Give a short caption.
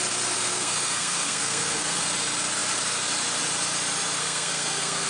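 Wood-Mizer LT35 portable band sawmill running under load, its engine running steadily as the band blade cuts through a pine log.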